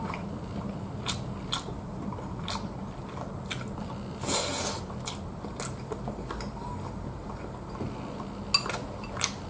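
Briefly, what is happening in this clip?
A person eating quietly: soft chewing with scattered small clicks and taps of wooden chopsticks against a ceramic bowl.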